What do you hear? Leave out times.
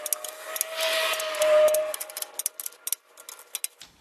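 Long click-type torque wrench rechecking the cylinder head bolts of a Cat 3126B/C7 diesel at 211 foot-pounds: a few sharp separate clicks.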